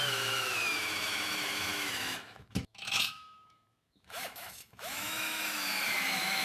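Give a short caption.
Cordless drill with a socket adapter driving lag bolts into a wood ceiling stud: three runs of motor whine, each falling in pitch as the motor slows under the load of the bolt biting into the wood.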